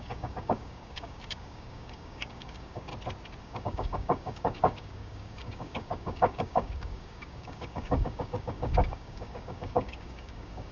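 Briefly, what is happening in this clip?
Chickens clucking: short clucks in quick bursts, coming and going.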